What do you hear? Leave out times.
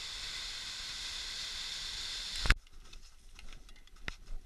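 Steady hiss of a mountain waterfall's rushing water, slowly growing louder.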